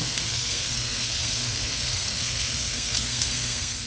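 Quartered red skin potatoes frying in garlic butter in a skillet: a steady sizzle, with a low steady hum underneath, fading out near the end.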